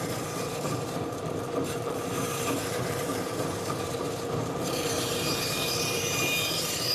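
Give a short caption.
Bandsaw cutting through ash wood to shape a hurl: the steady hum of the running saw under the rasp of the blade in the wood.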